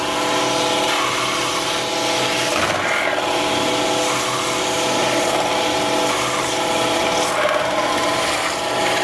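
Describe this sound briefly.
Metalworking lathe spinning a tapered steel workpiece while a roller tool rubs and scrapes along it. The machine gives a steady whine of several held tones, with irregular scraping early on.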